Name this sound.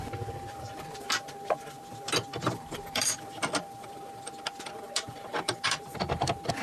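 table saw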